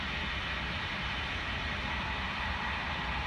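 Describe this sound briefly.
Passenger train running at speed, heard from inside the carriage: a steady rumble of wheels on the rails with faint steady tones over it.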